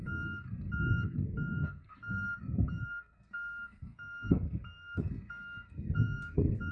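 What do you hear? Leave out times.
Backhoe loader's reversing alarm beeping steadily as the machine backs up, over a loud, uneven low rumble.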